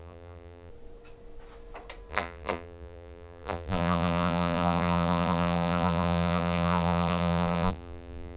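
A few sharp clicks, then a coffee machine's pump hums steadily for about four seconds as coffee streams into the cup, stopping abruptly; another click comes near the end.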